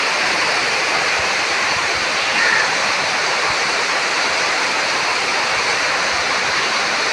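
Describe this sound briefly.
Steady, even rush of water from rain and floodwater running through a flooded street.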